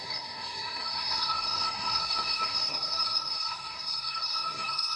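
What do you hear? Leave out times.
Freight cars rolling past with their wheels squealing under braking.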